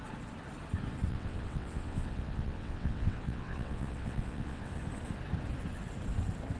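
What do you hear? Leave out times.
Vehicle driving through town streets: a steady low rumble of engine and road noise, with frequent short knocks and bumps.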